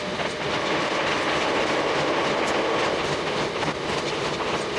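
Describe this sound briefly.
Hakone Tozan Railway 2000 series electric train running on the rails, heard from inside the front car. Steady running noise with rapid clicks from the wheels.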